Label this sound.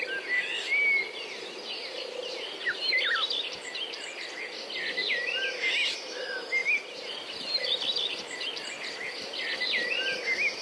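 sparrow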